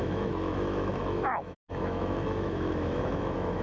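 Kawasaki KLX300's single-cylinder four-stroke engine pulling hard in first gear up a steep rocky climb, with wind buffeting the camera's external mic. The engine pitch rises briefly and the sound cuts out for a moment a little under one and a half seconds in, then the engine runs on steadily.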